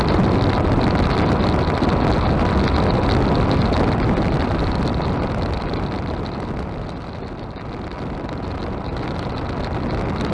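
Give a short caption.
Motorcycle riding at highway speed.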